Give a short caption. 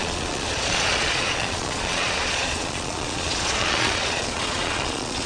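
Water jetting from a garden hose spray wand onto the potting soil of a black plastic nursery pot: a steady splashing hiss that swells and eases a little as the stream moves.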